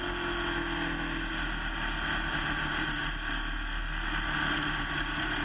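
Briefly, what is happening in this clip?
Sport motorcycle engine at high revs on a track lap.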